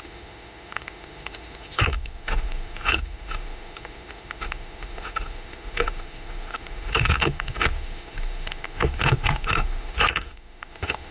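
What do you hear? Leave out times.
Irregular small taps and clicks close to the microphone.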